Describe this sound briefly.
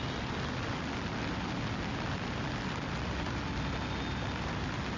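Steady rain falling, an even hiss with a low rumble beneath it.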